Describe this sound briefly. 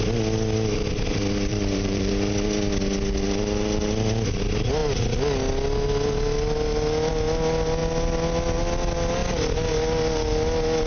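Kawasaki Ninja 750 inline-four motorcycle engine driving an off-road buggy, heard onboard under way.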